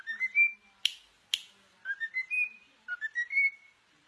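Cockatiel whistling a short stepped phrase that rises in pitch, repeated about three times, with two sharp clicks about half a second in.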